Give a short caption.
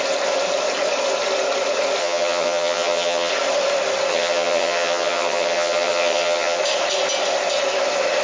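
Food deep-frying in a wok of hot oil, a steady loud sizzle and bubbling over a constant mechanical hum from the stove, with a few light clinks of a metal ladle and strainer in the wok.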